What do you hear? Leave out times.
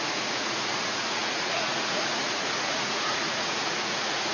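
Steady, loud rushing of a FlowRider wave machine's pumped sheet of water pouring up and over the ride surface.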